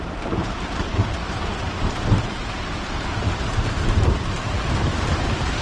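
Heavy rain pouring down in a thunderstorm, with a deep rumble underneath and a few louder splashes.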